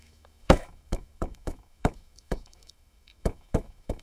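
A series of sharp knocks, about eight in three seconds at an uneven pace, the first the loudest.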